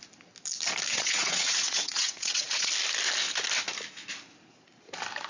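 Thin plastic wrapper crinkling and crackling as it is peeled and torn off a plastic blind-box toy capsule. The crackling runs densely for about three seconds, stops briefly, then returns in a few crackles near the end.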